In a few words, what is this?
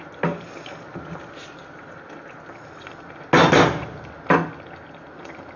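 spoon in pot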